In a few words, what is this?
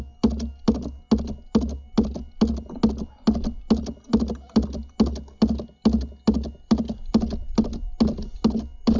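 fish thumper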